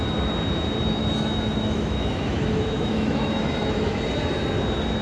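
Renfe Avant electric train at a station: a steady hum and rumble with a thin, steady high whine.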